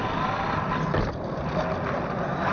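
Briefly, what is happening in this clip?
Onboard sound of an electric RC drift car lapping: the motor and drivetrain running with a steady whine, rising and falling a little with throttle.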